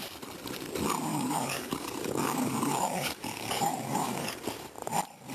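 Dogs growling continuously in play while tugging on a branch between them, the growl wavering in pitch and dropping out briefly about five seconds in.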